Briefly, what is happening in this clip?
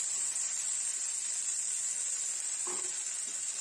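Boiled jackfruit seeds and onion sizzling in hot coconut oil in a nonstick frying pan, a steady high hiss, while a wooden spatula stirs them, knocking lightly against the pan a few times.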